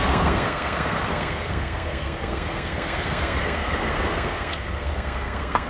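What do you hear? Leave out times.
Small sea waves washing onto the beach.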